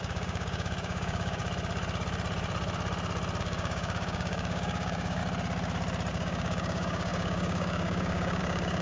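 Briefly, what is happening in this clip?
Two-wheel hand tractor (motor plough) on steel mud wheels, its engine running steadily under load as it ploughs a flooded rice paddy.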